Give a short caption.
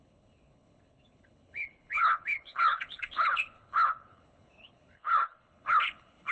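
A songbird singing loudly in two runs of quick repeated notes.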